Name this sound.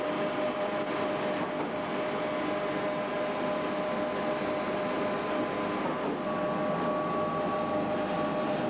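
screw press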